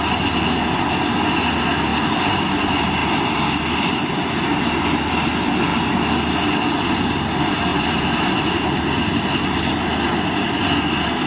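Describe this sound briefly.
Convair 580's Allison 501 turboprop engines running steadily on the ground with their propellers turning. There is a steady high whine over a low propeller drone, with no change in speed.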